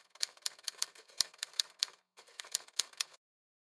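Quick, even run of light, sharp clicks, about four or five a second, that stops abruptly about three and a half seconds in.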